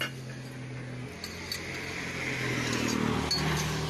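A motor vehicle's engine hum swells and eases as it passes, with a few light metallic clinks of hand tools, a T-handle socket wrench among them, over it.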